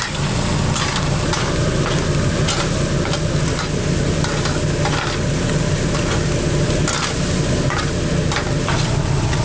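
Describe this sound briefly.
Marinated chicken pieces sizzling over open flames on a grill grate, with metal spatulas scraping and clicking on the grate as the meat is turned, over a steady low rumble.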